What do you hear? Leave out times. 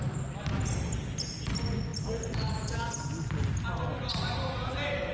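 Basketball game in a large indoor gym.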